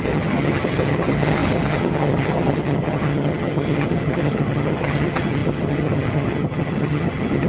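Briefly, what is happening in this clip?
Passenger train running along the line, heard from an open carriage window: steady running noise of steel wheels on the rails.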